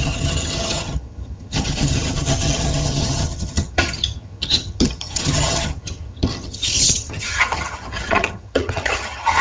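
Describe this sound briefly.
Kraft cardboard handled and cut against a steel ruler on a plastic cutting mat: irregular bouts of scraping and rubbing, with sharp clicks and taps as the ruler and knife are set down and moved.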